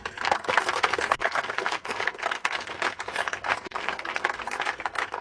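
A small crowd applauding: dense clapping that starts suddenly and thins out near the end.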